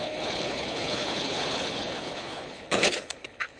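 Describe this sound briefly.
A motorcycle riding along with steady engine hum and wind rush.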